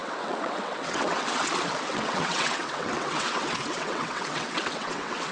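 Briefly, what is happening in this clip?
Shallow forest stream running over stones in a riffle.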